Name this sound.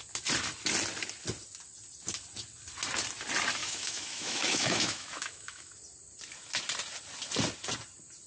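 pruning chisel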